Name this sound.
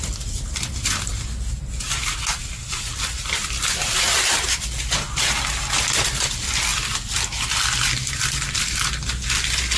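paper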